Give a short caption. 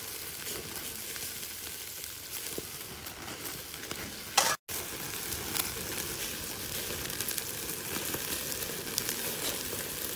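Marinated duck pieces sizzling on a wire grill over an open wood fire.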